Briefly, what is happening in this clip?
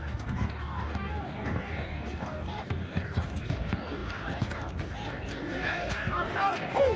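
A basketball being dribbled on an outdoor hard court, a series of sharp bounces through the whole stretch.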